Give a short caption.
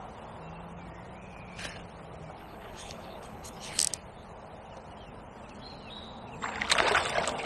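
Light sloshing and small splashes of water at the bank.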